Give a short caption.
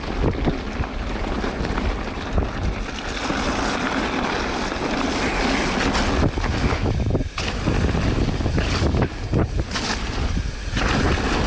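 Wind rushing over the microphone of a camera riding along on a mountain bike, with tyre noise from the trail and frequent knocks and rattles from the bike over rough ground.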